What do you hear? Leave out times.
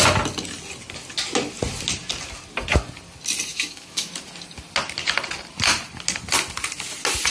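Hands handling a refrigerator thermostat and its sensing tube while fitting them: scattered knocks, taps and light clatter at irregular intervals.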